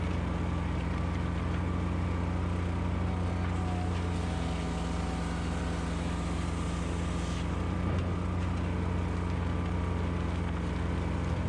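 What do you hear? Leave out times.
Blockbuster Jr. firewood processor running steadily on its engine and hydraulics while processing softwood.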